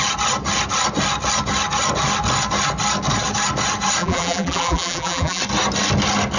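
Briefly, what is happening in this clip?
Hacksaw fitted with a carbide-grit rod saw blade sawing through a padlock's steel shackle.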